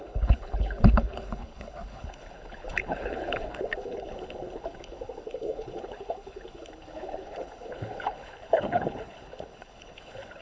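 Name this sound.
water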